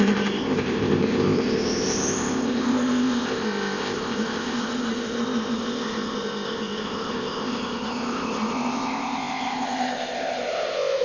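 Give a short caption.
Turbocharged engine of a pulling vehicle running hard under load: a dense rumble.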